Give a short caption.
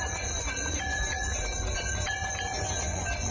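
Temple bells rung over and over during a Hindu aarti, repeated clanging strokes with ringing tones, over a steady low background rumble.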